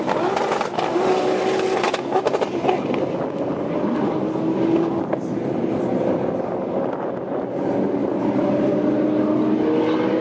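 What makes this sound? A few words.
race car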